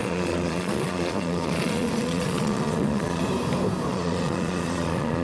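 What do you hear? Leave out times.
Cat 335 Next Generation excavator's diesel engine and hydraulics running steadily as it works, a constant pitched hum with a few short knocks.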